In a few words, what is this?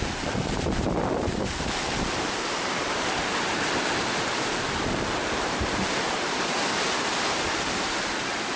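ocean waves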